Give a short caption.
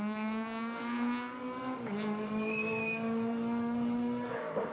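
Race car engines at full effort.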